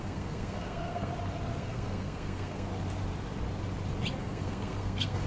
Skibbereen - Skibbereen after heavy rain
A night time recording from the back window of my apartment after a heavy rainfall. Birds, cars, drainpipes, sounds from houses and drunken people all mixing together.
Recorded onto a Zoom H5 with an Audio Technica AT2022 resting on a windowsill.
Munster, Ireland, 26 July 2020, 00:10